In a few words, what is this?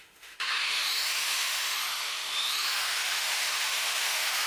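angle grinder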